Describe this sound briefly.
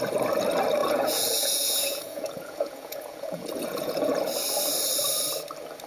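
Scuba diver breathing through a regulator underwater.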